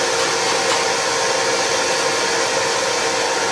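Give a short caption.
Steady drone of a blower in a metal shop.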